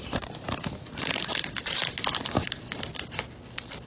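Foil wrapper of a trading card pack being torn open, crinkling and crackling in a run of sharp crackles that starts about a second in and is loudest about two seconds in.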